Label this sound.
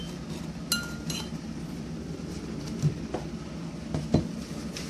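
spoon and mug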